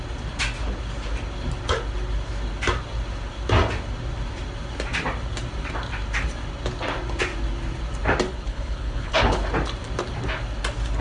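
Irregular soft taps and clicks from a person signing, his hands meeting each other, his chest and his chin, over a low steady hum.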